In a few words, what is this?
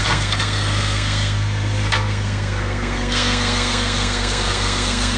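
excavator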